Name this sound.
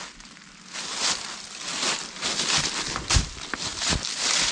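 footsteps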